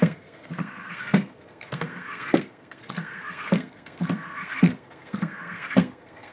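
Small DC motor whirring on a homemade bottle-and-popsicle-stick walking toy, with a sharp knock on the wooden floor a little under twice a second as its motor-driven arm turns and the toy steps along.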